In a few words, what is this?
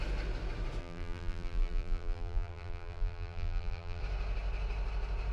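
bulldozer engine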